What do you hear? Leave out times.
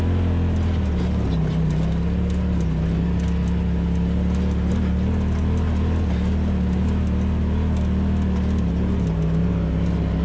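Off-road vehicle engine running steadily on a trail ride.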